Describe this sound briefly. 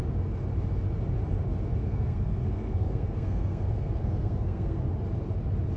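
Steady low rumble of road and engine noise inside a car cruising on a motorway.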